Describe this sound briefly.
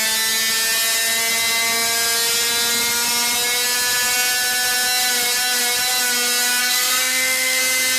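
Supercharged 50cc two-stroke engine running at high revs under load on a dyno, around 13,000 to 15,000 rpm, its pitch creeping slowly upward.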